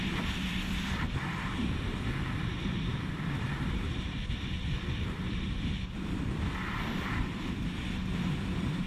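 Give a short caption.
Jet ski running at speed: a steady engine drone mixed with the rush of wind and water spray on a camera mounted on the craft.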